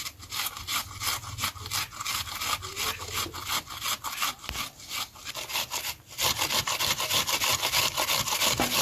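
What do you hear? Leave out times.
Rapid, rhythmic dry rasping and rubbing from hands working seasoning over raw chicken pieces in an aluminium bowl, with a few short breaks.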